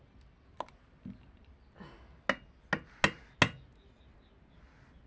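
Metal ladle knocking against the rim of a large aluminium cooking pot: one light knock about a second in, then four sharp knocks in quick succession a little past halfway, as the ladle is tapped off after stirring salt into the boiling rice.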